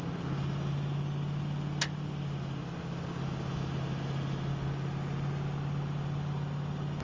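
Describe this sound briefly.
Vehicle driving at highway speed, heard from inside the cab: a steady engine hum under continuous tyre and road noise.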